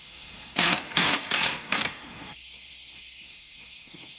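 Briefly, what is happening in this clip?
Cordless electric ratchet running off the headlight mounting bolts in several short bursts of rapid clicking.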